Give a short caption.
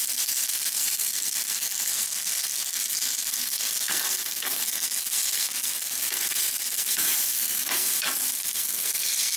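Diced tomatoes sizzling in butter in a frying pan, a steady hiss. A spatula stirs them, with scattered scrapes and light knocks against the pan.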